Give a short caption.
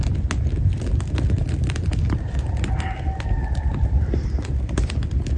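Freshly lit kindling fire of dry grass and small sticks crackling faintly with many small irregular pops as it catches.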